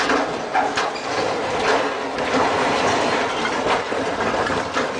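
Crane truck toppling over as the boat it was lifting crashes into the water: a continuous loud rushing, crashing noise with several sharp knocks of metal and hull hitting.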